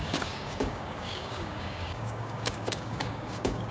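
A palm flip off a cinder-block wall: a handful of sharp taps and thumps from hands slapping the wall, the push-off and feet landing and stepping on grass, the loudest about a second in.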